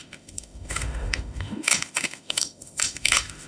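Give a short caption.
Plastic Rubik's Cube layers being twisted by hand, clicking and clacking in quick irregular turns.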